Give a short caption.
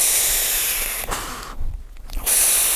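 Airy hiss of drags pulled through an Oumier Wasp Nano rebuildable dripping atomizer on a vape mod, and breathing.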